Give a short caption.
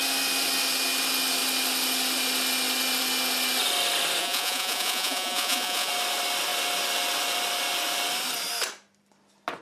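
Power drill with a spear-point tile bit boring through a ceramic tile.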